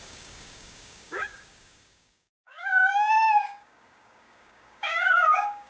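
Domestic cat meowing twice: one long meow that rises and falls, then a shorter second meow about two seconds later. A brief, quieter call comes about a second before the first meow.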